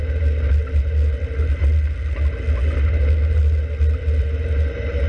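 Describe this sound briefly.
Open-cockpit sports car driving along, its engine note slowly rising and falling, under heavy wind rumble on the microphone.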